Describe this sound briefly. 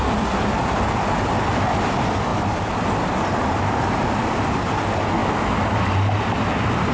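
Road traffic at a signalled intersection.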